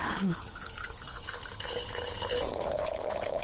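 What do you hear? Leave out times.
Hot water poured from a stainless steel kettle into a narrow-mouthed insulated bottle, the filling note rising slightly as the bottle fills.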